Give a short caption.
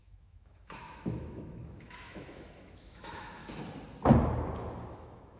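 Real tennis rally: the solid ball thudding off rackets, walls and the penthouse roof, each impact echoing in the hall.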